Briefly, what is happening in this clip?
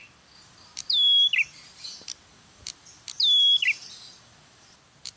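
Ashy tailorbird (prenjak kepala merah) giving its loud 'tirr tiirr' lure call.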